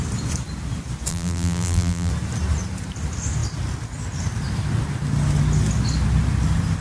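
Outdoor ambience: a steady low rumble on the microphone, a few sharp clicks and faint high bird chirps.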